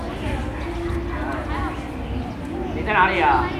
A group of students gathered noisy conversation, Sony ECM-MS907, Sony Hi-MD MZ-RH1 (SoundMap20120329- 29)